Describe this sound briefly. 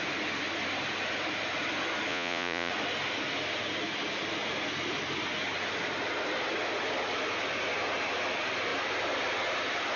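Pressure washer's high-pressure water jet spraying into a car's air-conditioning condenser, a loud steady hiss with a steady low hum underneath, flushing dirt out of a clogged condenser.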